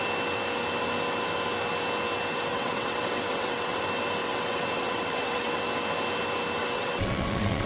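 Steady hiss with faint, even electrical hum tones. About six and a half seconds in, it changes abruptly to a lower, duller rumble.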